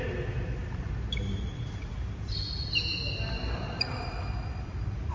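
Sports shoes giving a few short high squeaks on a badminton court floor, over the steady low hum of a large sports hall, with one light tap about three and a half seconds in.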